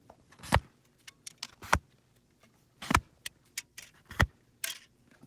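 Arrows being pulled out of a bag target and clacking against each other: about five sharp knocks with lighter clicks and rattles between them.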